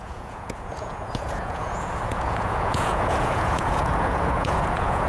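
Football (soccer ball) being passed along the grass: a series of sharp kicks, roughly one a second, over a faint hiss that slowly grows louder.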